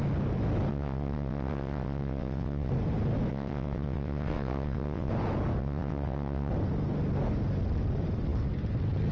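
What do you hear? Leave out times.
Large single-cylinder four-stroke enduro motorcycle engine running at a steady riding pace on a dirt track, heard loud from on the bike, with a constant rush of riding noise and short surges in throttle.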